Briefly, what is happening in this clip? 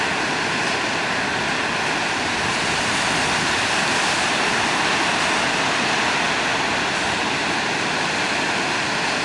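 Heavy ocean surf breaking and washing ashore: a steady rushing of waves.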